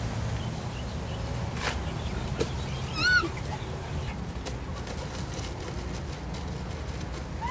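Outdoor ambience with a steady low rumble. About three seconds in comes one short, high, arching call, and a fainter one near the end.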